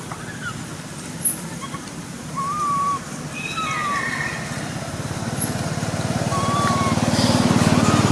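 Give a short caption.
Infant macaque calling over and over.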